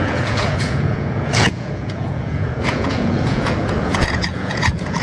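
Airsoft BBs hitting the player wearing the camera: one loud sharp hit about one and a half seconds in, then a run of lighter sharp clicks near the end, over a steady rustle of movement. The hits come while his hand is raised to signal he is already out.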